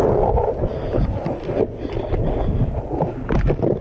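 Longboard's 65 mm urethane wheels (Seismic Encore, 79a) rolling on rough asphalt with a steady rolling noise and wind on the microphone. Sharp knocks of the board come through, one about two seconds in and a quick cluster near the end as the board is turned under the feet.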